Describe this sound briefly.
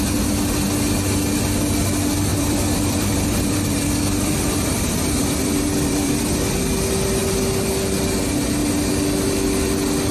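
Woodtron CNC router plant with its vacuum pumps running: a steady machine hum, with a low pitched tone that fades in and out.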